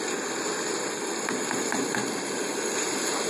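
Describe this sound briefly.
Rice dish simmering and sizzling in a pan on a Coleman Dual Fuel camp stove, a steady hiss of burner and cooking food.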